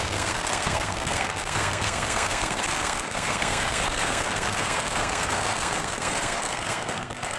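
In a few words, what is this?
firecrackers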